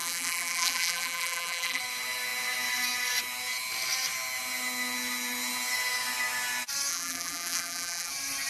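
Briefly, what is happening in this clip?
Handheld rotary tool running at high speed, a steady high whine, its small bit boring a hole into the centre of a figurine's sculpted flower.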